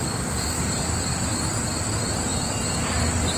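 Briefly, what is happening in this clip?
Insects calling in a steady, unbroken high-pitched drone, over a low background rumble.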